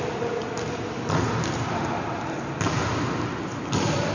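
A volleyball being hit during a rally on an indoor court: four sharp smacks, each over a second apart, heard in a large gym.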